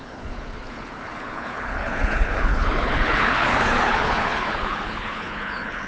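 Cessna 172S Skyhawk SP's four-cylinder Lycoming engine and propeller at full takeoff power as the plane lifts off and climbs out. The drone swells to its loudest about three seconds in, then slowly fades.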